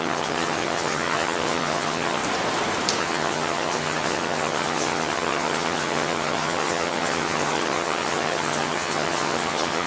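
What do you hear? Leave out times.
Steady rain falling on a window, an even hiss with scattered sharp ticks of single drops striking.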